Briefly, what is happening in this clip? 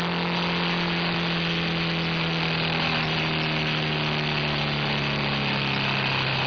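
BMW R1200RT's boxer-twin engine running at road speed under a steady haze of wind and road noise.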